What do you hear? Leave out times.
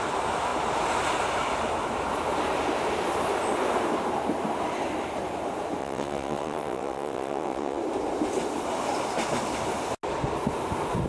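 Passenger train running on rails, heard from inside the carriage: a steady rumble of wheels and track with a few sharp clicks.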